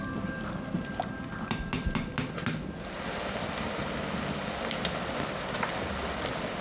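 Lamb stew sizzling in a cast-iron pot over a wood fire, with sharp crackles from the burning wood. The crackles come in a quick cluster about one and a half seconds in, then a steady hiss with the odd pop.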